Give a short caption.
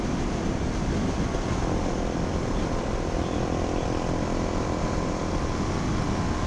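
Suzuki DR-Z400 supermoto's single-cylinder engine running while riding, under heavy, steady wind rush on the microphone.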